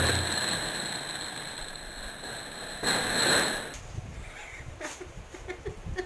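Loud rustling noise for about four seconds as the seal on top of a cardboard chip-style can is peeled off, stopping abruptly. It is followed by a woman's short bursts of laughter.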